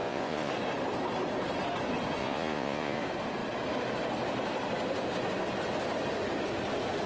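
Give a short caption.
Freight train cars rolling past at close range.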